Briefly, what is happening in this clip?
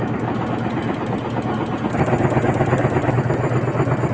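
Carpet tufting machines running: a steady, fast mechanical clatter of needles over a machine hum.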